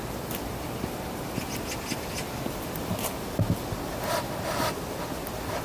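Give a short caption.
Footsteps on snow.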